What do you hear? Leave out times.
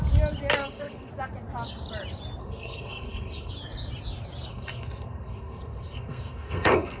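Outdoor ambience of a backyard wiffle ball game: wind rumbling on the microphone in gusts, birds chirping, and kids' voices in the distance. A few sharp knocks break through.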